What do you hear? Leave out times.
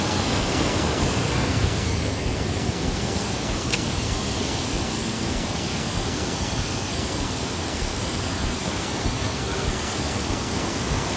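Fast-flowing mountain stream running high, rushing and cascading over rocks below a waterfall: a steady, even rush of water.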